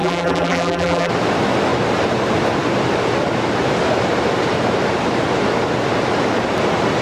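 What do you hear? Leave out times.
Steady, even rushing noise with a faint low hum and no distinct events: the constant background roar of a large assembly hall.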